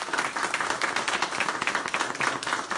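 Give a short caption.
A small group applauding.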